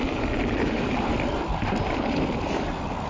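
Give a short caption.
Commencal Meta mountain bike descending a dirt trail: wind buffeting the camera microphone, tyres rolling over the dirt and the bike rattling over bumps, in a continuous rough rush with irregular jolts.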